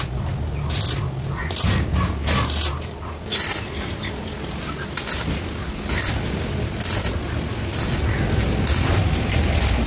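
Paint spray gun hissing in short, irregular bursts as it sprays paint onto a panel, over a steady low hum.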